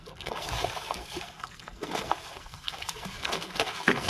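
Water splashing and trickling in irregular bursts, with scattered light knocks and clicks; a couple of louder splashes come about two seconds in and near the end.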